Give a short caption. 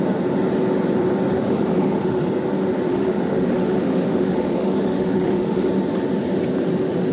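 Cabin noise inside a Boeing 767-300ER taxiing: the jet engines at idle and the air conditioning give a steady hum with several held tones.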